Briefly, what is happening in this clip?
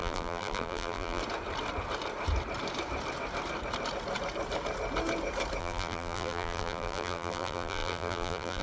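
Small battery-powered toy train running close up, its motor whirring steadily with rapid, even clicking from the gears and wheels.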